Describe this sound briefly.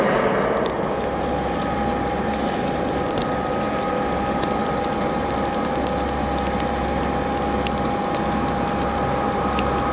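Twin-engine jet airliner's engines spooling up to take-off thrust.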